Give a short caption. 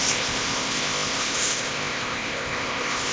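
Engine-driven power sprayer running steadily, with the hiss of a long high-pressure water jet from an aluminium spray gun. A few short, sharper hisses break in over the steady noise.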